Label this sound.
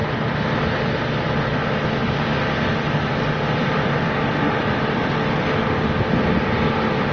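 engine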